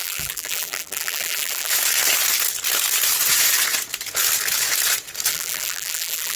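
Clear plastic wrap crinkling and crackling continuously as it is unrolled and pulled off a bundle of small bagged diamond-painting drills.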